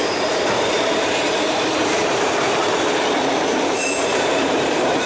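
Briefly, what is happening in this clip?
Empty autorack freight cars rolling past: a steady rumble and rattle of wheels on rail.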